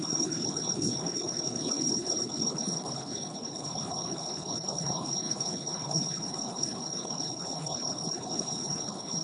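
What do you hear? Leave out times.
Crickets trilling steadily over a low steady rumble.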